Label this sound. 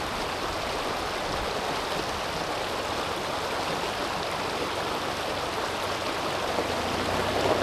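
pickup truck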